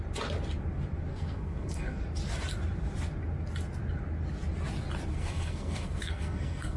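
Close-miked eating of crispy fried chicken: scattered small crunches and mouth clicks, with a paper napkin rustling as fingers are wiped near the end, over a low steady hum.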